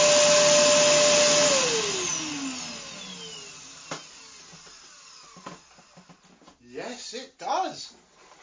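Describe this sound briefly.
Hoover Sonix 2100-watt cyclonic cylinder vacuum cleaner switched on and run over a rug.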